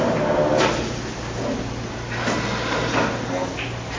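Conference-room background: a steady low hum with faint indistinct voices, broken by a sharp click or knock about a second in and another around two and a half seconds in.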